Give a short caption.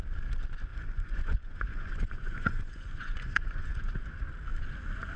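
Orange 5 full-suspension mountain bike descending a dirt trail: a constant rumble of tyres and wind on the camera's microphone, with frequent knocks and rattles as the bike jolts over roots and rocks.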